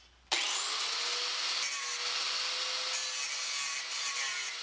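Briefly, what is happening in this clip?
Angle grinder grinding down a MIG weld on a steel wheelbarrow rim, cleaning up the flux-core weld joint. Its motor pitch sags and recovers as it is pressed into the work.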